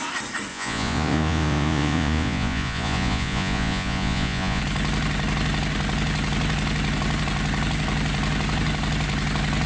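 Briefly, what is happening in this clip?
2021 Harley-Davidson Heritage Classic's Milwaukee-Eight V-twin being started through a Samson true-dual fishtail exhaust.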